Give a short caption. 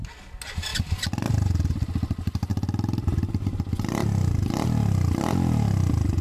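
A 2020 Boom Vader's small air-cooled single-cylinder four-stroke engine runs and revs on a test ride. It rises and falls in pitch as the bike rides away down the drive and comes back. The Mikuni VM22 carburettor has just been rejetted with a 100 main jet.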